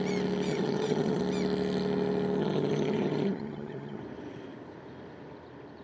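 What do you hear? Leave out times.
Car ferry's diesel engine powering up as the ferry comes in to dock.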